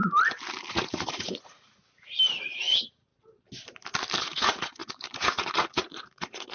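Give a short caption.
Foil trading-card pack wrappers crinkling and tearing in repeated bursts as packs are ripped open by hand.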